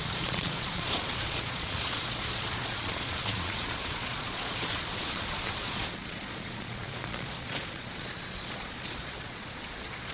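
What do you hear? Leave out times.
Dry straw nesting material rustling and crackling as hands reach into nest boxes to pick up eggs, with scattered small clicks over a steady hiss and low hum.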